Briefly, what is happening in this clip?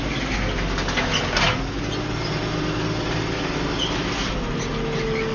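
Zetor tractor's diesel engine running, heard from inside the cab, its pitch rising and falling a little as the driver manoeuvres. Several sharp knocks and rattles stand out over it.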